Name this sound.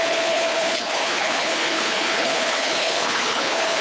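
vacuum cleaner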